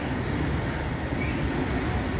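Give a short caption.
Freight train's open-top wagons rolling past: a steady rumble of steel wheels on the rails.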